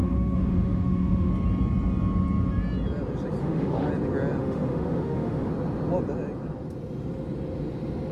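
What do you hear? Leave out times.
Jet airliner cabin noise.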